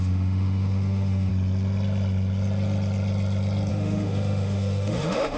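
Straight-piped Lamborghini Murciélago V12 idling steadily, then blipped in a quick rev near the end, the pitch rising and falling back.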